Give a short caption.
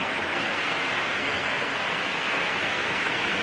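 Steady rushing water noise of a heavy downpour together with a muddy stream in flood pouring over a waterfall.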